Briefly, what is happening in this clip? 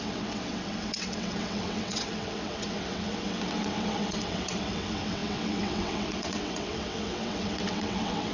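Scattered small clicks and taps of a screwdriver and screws while unscrewing the underside panel of a laptop.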